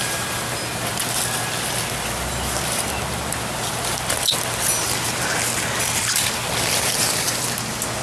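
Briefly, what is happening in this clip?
Hand pruning shears snipping laurel stems now and then, with faint rustling of leaves; a few sparse sharp clicks.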